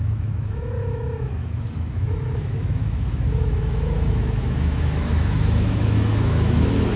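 A cat gives a few short, low, wavering growl-like calls during a scuffle between two cats, about a second, two and three and a half seconds in. Under them runs the steady rumble of a motor vehicle engine, which grows louder in the second half.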